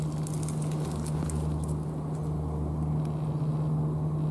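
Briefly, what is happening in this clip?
Steady low drone of an idling engine, one even pitched hum with its overtones.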